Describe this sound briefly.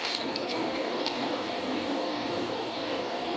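TIG welding arc from an Eastwood TIG 200 DC welder brazing silicon bronze filler onto a brass radiator's capped ports: a steady hiss with scattered sharp crackles.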